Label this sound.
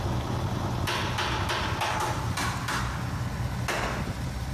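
car engine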